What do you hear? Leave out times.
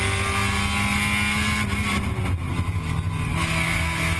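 Spec Miata race car's four-cylinder engine heard from inside the cockpit at racing speed.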